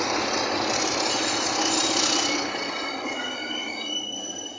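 Class 27 diesel locomotive running as it hauls its train away, the wheel flanges setting up a high, steady squeal from about one and a half seconds in. The whole sound fades over the last couple of seconds as the train draws off.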